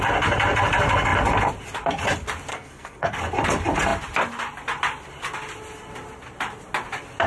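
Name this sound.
hand tool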